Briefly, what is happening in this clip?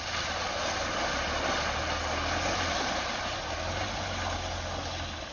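A vehicle driving on the road.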